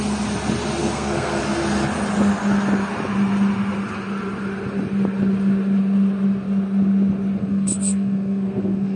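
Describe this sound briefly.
Road traffic.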